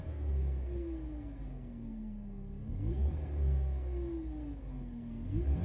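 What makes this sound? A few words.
car engine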